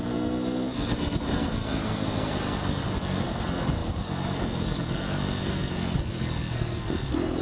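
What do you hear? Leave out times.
Off-road motorcycle engine, heard from the rider's helmet, revving up and dropping again and again as the rider shifts gears and opens and closes the throttle.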